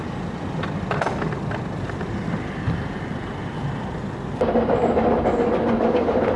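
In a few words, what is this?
steam locomotive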